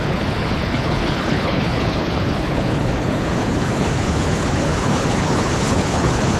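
Ocean surf washing steadily onto the shore, with wind rumbling on the microphone.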